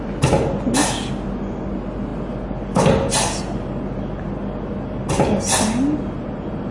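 Double-acting pneumatic cylinder worked by two push-button directional control valves: three times, a pair of short, sharp bursts of air and knocks about half a second apart, as a button is pressed, air vents and the piston rod shoots out or back. A steady low hum runs underneath.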